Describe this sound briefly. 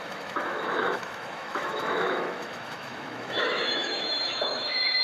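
Lionel O scale box car's built-in freight sound system playing recorded freight-car sounds: rolling rumble and clatter in short bursts.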